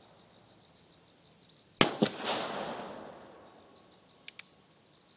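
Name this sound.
revolver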